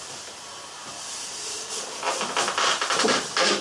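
A man's shoes stepping up onto a wooden block: irregular light knocks and scuffs, starting about two seconds in after a quiet stretch.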